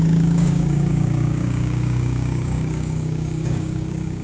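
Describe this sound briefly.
A motor vehicle's engine passing close by.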